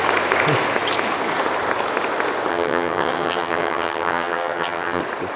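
A crowd of people applauding steadily.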